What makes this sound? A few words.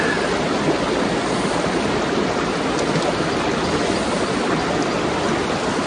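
river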